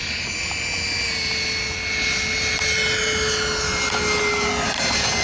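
Radio-controlled F-22 model jet flying past, a steady whine that grows louder and slowly drops in pitch as it comes by. A few sharp clicks in the second half.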